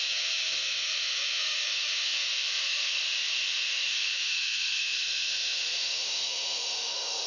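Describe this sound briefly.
Zipline trolley pulleys running along the steel cable at speed: a steady rushing hiss with several whining tones that fall slowly in pitch as the trolley slows.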